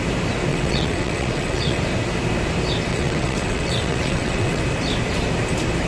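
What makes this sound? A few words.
bird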